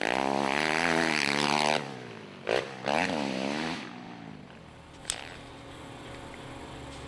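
Motorcycle engine revving, climbing in pitch for about two and a half seconds before cutting off, then two short throttle blips. A sharp click follows, then a steady low hum.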